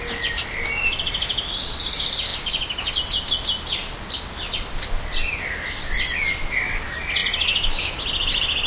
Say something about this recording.
Garden Sunny Day
German Garden Ambience recordet on a Zoom H1 on a sunny Day with birds. By studio.bayern
Garden, Birds, Ambience, Sunny, Germany